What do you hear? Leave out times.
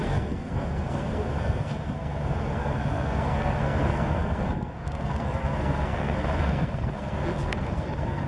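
A boat's engine runs with a steady low drone, mixed with wind and water noise.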